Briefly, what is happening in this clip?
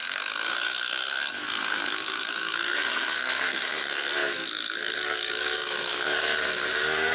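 Dirt bike engine heard on board while riding, its pitch rising and falling again and again as the rider opens and eases off the throttle through the gears, over a steady rushing hiss.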